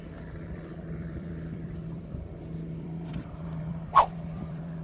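An engine humming steadily at one low pitch, with a brief high chirp about four seconds in.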